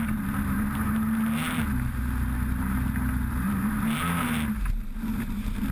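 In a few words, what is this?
jet ski engine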